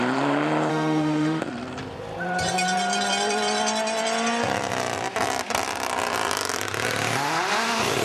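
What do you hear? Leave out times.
Rally cars, among them a Ford Fiesta RRC and a Mitsubishi Lancer Evolution IX, passing one after another while accelerating hard: turbocharged four-cylinder engines revving up through the gears, the pitch dropping sharply at each upshift.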